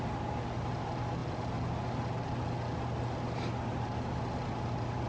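Steady hum and hiss of household air conditioning running, with a low hum and a faint higher whine. A faint click about three and a half seconds in.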